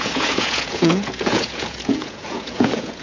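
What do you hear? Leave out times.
Gloved hands rummaging through discarded cardboard produce boxes and a plastic crate in a dumpster. Cardboard scrapes and crumples with a steady run of knocks and rustles, and a few short squeaks.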